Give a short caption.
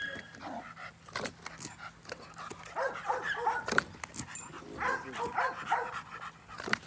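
Dog barking and yipping in play, in several bouts with short pauses between. Scattered sharp clicks and knocks run through it.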